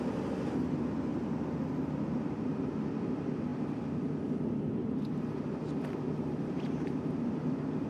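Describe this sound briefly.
A steady, loud mechanical drone with a constant hum in it.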